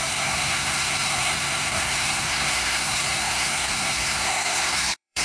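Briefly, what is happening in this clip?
Homemade vibrating topsoil screener running: a loud, steady mechanical hiss and rattle with no change in pace.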